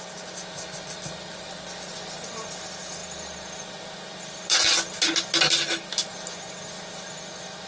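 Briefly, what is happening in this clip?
Brass wire brush scrubbing the metal contacts of small plastic instrument-panel bulb holders, a light, fine scratching that cleans off corrosion.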